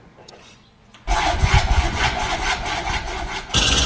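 Hacksaw cutting through 2-inch PVC pipe, starting about a second in with repeated back-and-forth rasping strokes. Near the end the sawing becomes denser and a little louder.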